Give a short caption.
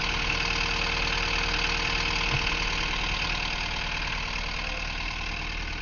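CAT 262D skid steer's four-cylinder diesel engine idling steadily.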